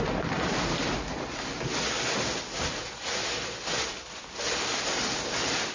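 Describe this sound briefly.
Thin clear plastic bag crinkling and rustling as it is handled, with many short irregular crackles.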